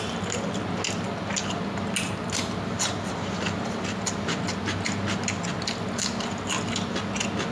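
Eating by hand: chewing and mouth sounds with irregular sharp wet clicks, about two or three a second, as rice and chicken curry are mixed and eaten from a steel plate.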